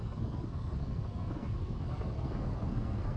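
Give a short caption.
Steady rush of wind buffeting the microphone of a camera fixed to a hang glider in flight, the airflow over the glider making a constant low rumble.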